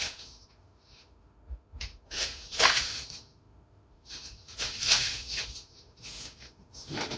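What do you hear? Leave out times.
Long-handled loppers cutting through dry rose canes.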